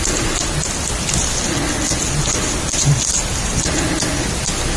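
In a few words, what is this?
clicking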